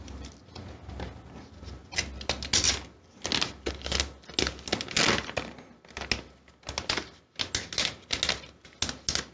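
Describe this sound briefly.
Thin clear plastic packaging crinkling and tearing in irregular bursts as it is opened and the new trackpad flex cable is pulled out of it.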